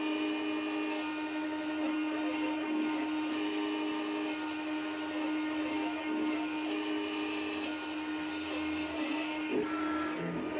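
X-Carve Pro CNC router spindle running steadily while its bit cuts a plastic guitar pickguard blank, a constant motor tone under the rasp of the cutter, with a brief sharper burst about nine and a half seconds in.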